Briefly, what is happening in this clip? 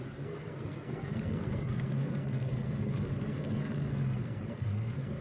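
Car engine running with tyre and road noise on a rough dirt track, heard from inside the cabin.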